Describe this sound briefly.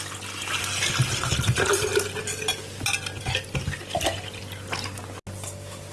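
Spoons and forks clinking against china plates and bowls during a meal, with a drink being poured from a plastic jug into a paper cup.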